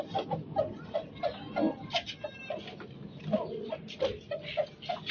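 Chickens pecking grain: quick, irregular tapping, several pecks a second, with a brief squeak about two seconds in.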